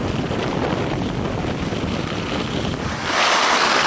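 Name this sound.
skiing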